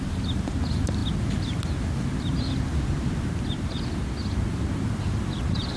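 Outdoor ambience: a steady low rumble, with small birds chirping in short bursts now and then and two faint clicks about one and two seconds in.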